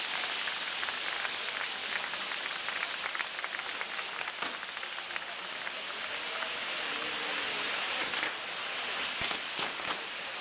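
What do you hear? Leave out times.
Maltese ground-firework wheel (nar tal-art) spinning under the thrust of its fountains, which give a dense, steady hiss.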